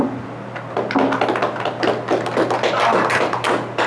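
A small audience clapping, a quick run of sharp handclaps that starts about a second in, thickens and dies away near the end.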